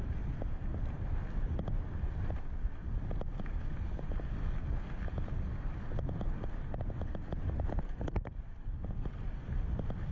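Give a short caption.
Wind buffeting the microphone of a camera riding on a moving mountain bike.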